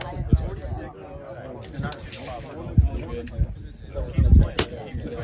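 A scoped .22 rimfire rifle firing: a sharp crack about four and a half seconds in, with a fainter crack near the start, over quiet talk and a few dull low thumps.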